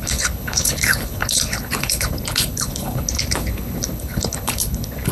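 A man biting into a soft bread bun filled with bean paste and butter, then chewing it: a string of quiet, short clicks from the mouth.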